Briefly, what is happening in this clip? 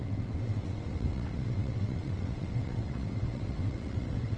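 Steady low hum and rumble of a hot tub's pump and jets running.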